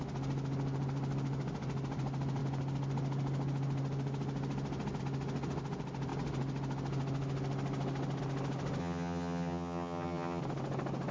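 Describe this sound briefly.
Small helicopter's rotor and engine heard from inside the cabin during landing: a loud, steady rapid rotor chop over a steady low hum.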